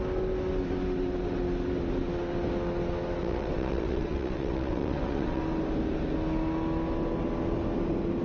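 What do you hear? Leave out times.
BMW S1000RR M Carbon's inline-four engine pulling steadily at highway speed, heard from the rider's seat over steady wind rush.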